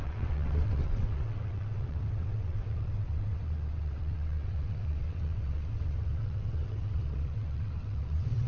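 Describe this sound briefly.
1979 pickup truck's engine running while driving, heard from inside the cab with a steady low hum and road noise.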